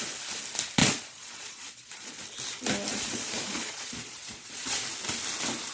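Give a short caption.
Shiny metallic foil gift wrap and a plastic wrapper crinkling and rustling as a gift is unwrapped by hand.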